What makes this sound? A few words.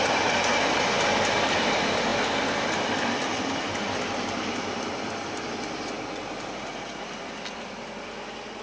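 diesel locomotive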